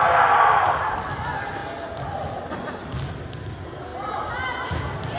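Volleyball being played in a reverberant gymnasium: a loud burst of voices from players and spectators near the start, then ongoing calls and chatter, with a few sharp ball strikes echoing in the hall.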